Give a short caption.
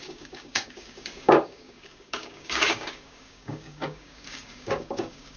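Plastic file handles being picked up and set down on a wooden workbench: irregular clicks and knocks, a few of them louder.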